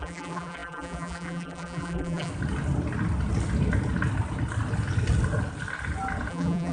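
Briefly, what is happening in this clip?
Steady rain falling, a constant rush of water with many small drips and ticks.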